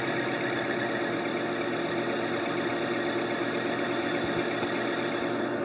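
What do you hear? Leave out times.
Boye & Emmes 16-inch engine lathe running steadily under power with a machine whine, taking a turning cut on a wheel spacer.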